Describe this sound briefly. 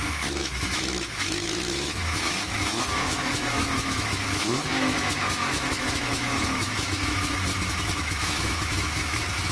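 Melkus RS1000's tuned three-cylinder two-stroke Wartburg engine running and being revved, rising and falling in pitch.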